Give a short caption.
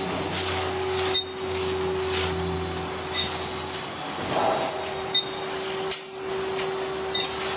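Lely Juno feed-pushing robot running, a steady electric whir from its drive as it moves along and pushes the feed.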